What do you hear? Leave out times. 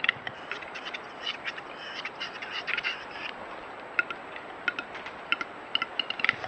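Western capercaillie calling at the lek.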